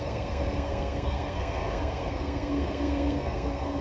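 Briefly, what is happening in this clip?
Freight train of cement hopper wagons rolling away over the rails: a steady low rolling noise of wheels on track that slowly fades as the tail of the train recedes.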